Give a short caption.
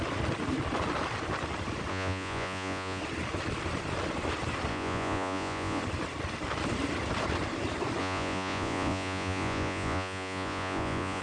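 Ordinary passenger train 255 running steadily along the track, with a continuous rumble of wheels and carriages and rushing wind at the open window.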